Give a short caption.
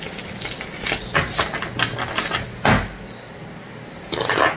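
A tarot deck being shuffled by hand: a run of light card clicks and rustles.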